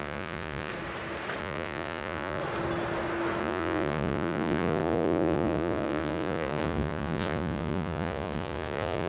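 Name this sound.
wind noise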